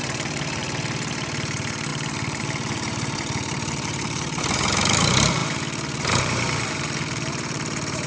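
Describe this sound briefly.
Fiat 480 tractor's three-cylinder diesel engine running steadily at low revs.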